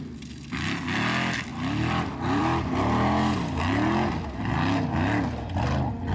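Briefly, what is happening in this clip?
Formula Offroad buggy's engine revving hard, its pitch rising and falling again and again as the throttle is worked while it climbs loose sand and gravel slopes.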